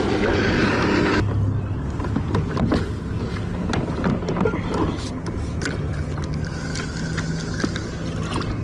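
A handful of sharp clicks and knocks from a spinning rod and reel being handled in a kayak. A faint steady whir follows over the last few seconds as the reel is wound in.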